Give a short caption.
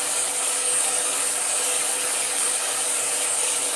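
Handheld hair dryer running steadily while drying long hair: a constant rush of air over a steady motor hum.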